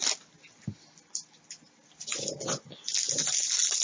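Trading-card pack wrapper crinkling as it is handled and opened, with a few small ticks of cards, then a run of dense crackling in the second half.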